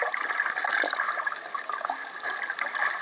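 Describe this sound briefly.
Water heard underwater through a camera: a continuous watery hiss with scattered bubbling, gurgling, and many small clicks and crackles.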